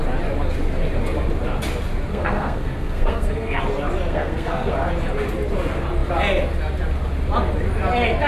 Traffic Sound, Noon break, Convenience Store, Workers break